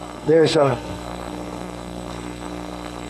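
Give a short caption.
Steady electrical mains hum.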